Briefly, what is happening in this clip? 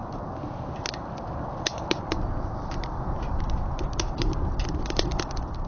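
Small fire burning, a steady low rush with frequent sharp crackles and pops.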